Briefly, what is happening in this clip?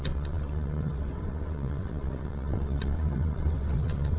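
Car moving slowly, heard from inside the cabin: a steady low rumble of engine and tyres.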